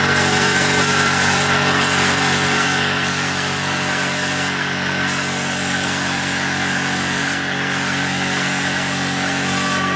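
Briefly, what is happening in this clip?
Gravity-feed air spray gun spraying paint.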